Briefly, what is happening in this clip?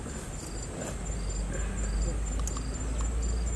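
Insects chirping faintly: a steady high insect drone.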